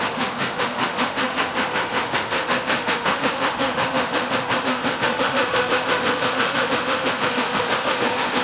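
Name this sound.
steam locomotive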